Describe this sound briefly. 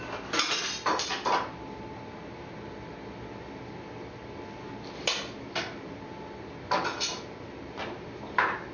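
Steel F-clamps clanking and clicking as they are handled and tightened along wooden boards clamping a hot blade, in irregular clusters of sharp metal knocks. A gas forge runs underneath with a steady roar.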